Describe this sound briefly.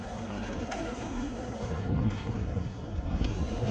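Skis sliding and scraping over snow, with wind buffeting the microphone.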